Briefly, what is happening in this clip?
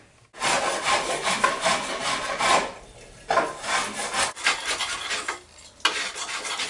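Hand tool scraping and shaving wood from a wooden steering-oar blade: fast, rough rasping strokes in several stretches.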